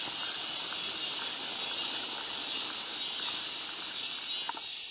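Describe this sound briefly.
Dense, steady, high-pitched insect chorus from the summer pond-side vegetation.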